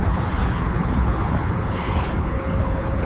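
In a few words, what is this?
wind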